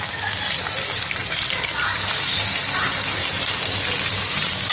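Chicken curry frying in a pan over the flame, a steady crackling sizzle, with one sharp tap near the end.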